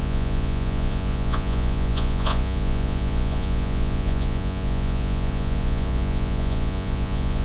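Steady electrical mains hum with several overtones, and a few faint clicks about one and a half seconds in.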